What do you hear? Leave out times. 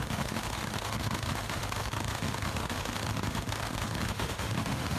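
Dragster engine running loud through open exhaust headers at a fire-up.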